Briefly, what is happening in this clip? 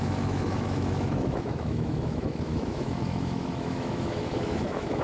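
The engine of a Tao Tao Arrow 200 running as it is driven through snow, its pitch rising and falling with the throttle.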